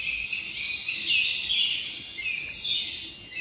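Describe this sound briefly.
Several small birds singing at once, a continuous chorus of overlapping high chirps and trills.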